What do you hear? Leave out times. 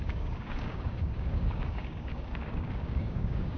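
Wind buffeting a moving camera's microphone: a steady low rumble, with a few faint clicks and rattles over it.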